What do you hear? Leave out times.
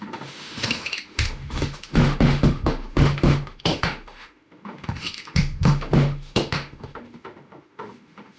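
A hammer beating down a folded fabric edge against a work table to set the crease.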